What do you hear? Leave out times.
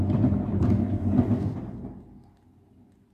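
Castor CX342 front-loading washing machine in its 70° main wash: the drum motor hums steadily as the wet laundry tumbles.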